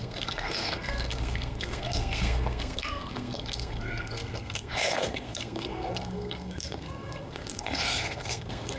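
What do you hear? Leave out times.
Close-miked eating sounds: a person chewing and smacking their lips while licking curry off their fingers, making a dense, irregular run of sharp clicks and smacks.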